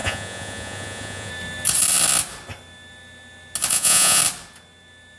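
Welder laying short tack welds on a steel mounting bracket: two crackling bursts of about half a second each, about two seconds apart, with a third starting at the very end.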